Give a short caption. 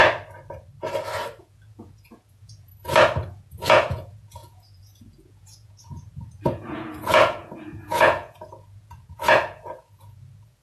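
Kitchen knife slicing raw potatoes on a wooden cutting board.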